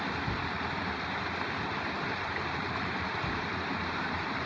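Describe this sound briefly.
Shallow rocky stream, its water running steadily over stones and a small cascade.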